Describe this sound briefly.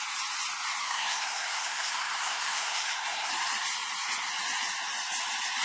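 Radio-controlled model jet's engine running with a steady, high rushing hiss. A phasing sweep rises and falls through it as the model hovers tail-down and moves about close to the ground.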